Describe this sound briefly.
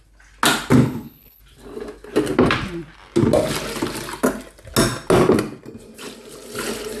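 Pot and strainer clattering as boiled spinach is tipped into a mesh strainer in a sink, with several separate knocks.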